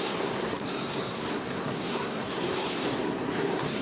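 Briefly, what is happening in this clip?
Shrimp, egg and rice sizzling in a hot wok while a metal wok spatula scrapes and clanks against the pan in quick stir-frying strokes.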